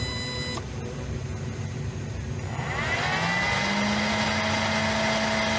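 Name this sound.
cooling fan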